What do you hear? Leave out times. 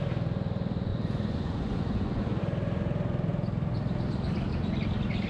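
Rental go-kart running at speed, heard from on board, its motor note rising and falling through the laps. Tyres squeal briefly in the corners several times.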